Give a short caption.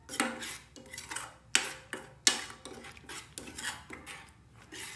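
A steel ladle scraping and clinking against a stainless steel kadhai as thick ground onion-tomato masala is stirred and fried on low flame, in faint, irregular strokes.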